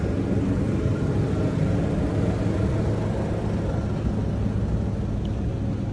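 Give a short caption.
Steady low rumble of vehicle engines and road traffic, with a faint constant hum.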